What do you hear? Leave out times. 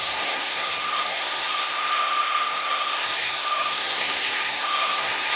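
Handheld Conair hair dryer running on its high setting: a steady rush of air with a constant high motor whine.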